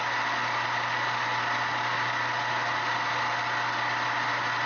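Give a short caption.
A few light clicks and knocks.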